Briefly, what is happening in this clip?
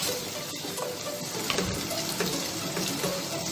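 Sliced onions, garlic and chillies sizzling in oil in a pot while a wooden spoon stirs them, scraping and tapping against the pot.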